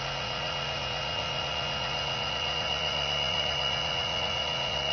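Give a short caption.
Andeman cordless tire inflator's compressor running steadily, a mechanical buzz with a high whine, pumping air into a car tire toward its 34 PSI preset.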